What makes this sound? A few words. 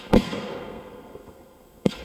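firework battery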